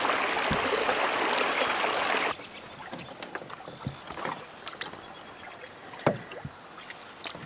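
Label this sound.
flowing water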